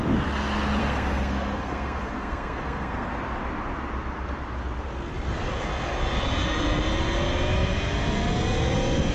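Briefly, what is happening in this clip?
Talaria Sting R electric dirt bike being ridden: a steady rush of wind and road noise.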